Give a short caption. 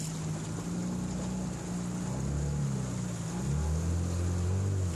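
Yamaha 25DM two-stroke 25 hp outboard motor running under way on its first test run as a new engine, its note rising and falling a little, with wind and water rushing past the hull.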